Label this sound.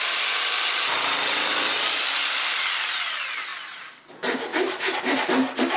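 power tool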